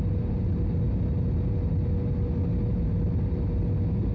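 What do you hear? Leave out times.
Cabin noise of a jet airliner on its landing approach: the engines running with rushing air, a steady loud drone with one constant tone held throughout.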